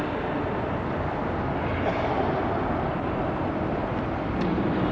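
Steady background noise of a hall on an old sermon recording: an even rushing hiss and rumble at a fairly high level, with no voice in it.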